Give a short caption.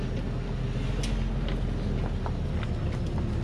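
Diesel engine of a Thaco Forland truck laden with about 18 tonnes of acacia logs, running steadily at low speed as it crawls over a rocky forest track, with a few sharp knocks along the way.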